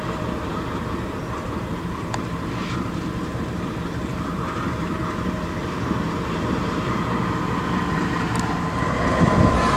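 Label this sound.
diesel locomotive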